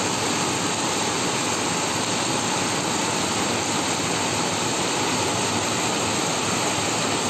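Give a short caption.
Heavy rain pouring steadily onto a concrete yard, a dense, even hiss of drops splashing on the paving.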